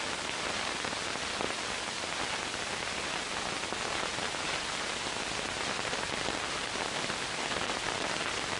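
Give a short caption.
Steady hiss with many small crackles and pops throughout.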